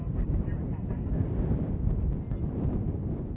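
Wind buffeting the microphone: a loud, uneven low rumble that swells and dips, with faint voices in the background.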